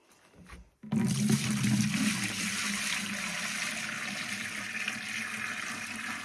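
Rice wash water poured from one plastic bucket into another: a steady, splashing pour that starts suddenly about half a second in and is heaviest at first.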